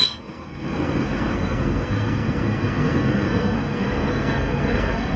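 A sharp click with a brief high tone about a third of half a second in, then a steady low rumble of vehicle engines in street noise.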